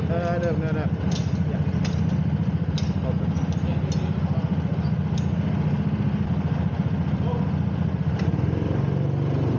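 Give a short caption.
Go-kart engine running and being driven, its pitch rising and falling with the throttle.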